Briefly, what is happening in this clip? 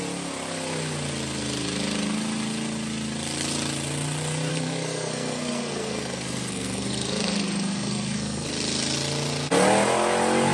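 Pickup truck engine revving hard during a burnout, its pitch climbing and dropping again and again as the driver works the throttle with the rear tires spinning.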